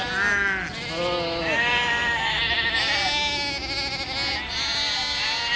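A herd of goats bleating over one another in a string of wavering calls: hungry goats calling for food.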